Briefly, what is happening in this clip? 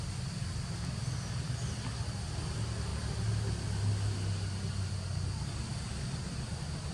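Steady low engine-like rumble with a steady high insect drone over it.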